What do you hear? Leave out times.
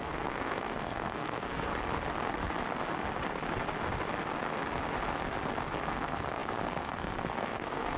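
Steady rain falling, pattering on an umbrella held overhead.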